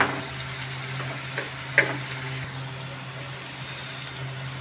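Goat-brain pakoras sizzling as they deep-fry in hot oil, with a wooden spatula knocking lightly against the pan twice, once right at the start and again about two seconds in. A steady low hum runs underneath.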